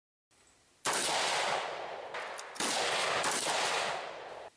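Rifle gunshots on a covered firing line: three shots, about a second in, near three seconds and half a second later, each with a long echoing decay, and a fourth right at the end.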